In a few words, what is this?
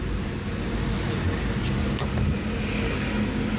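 car chime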